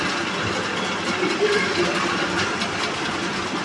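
Coloured pencil shading on paper: a faint, steady scratching.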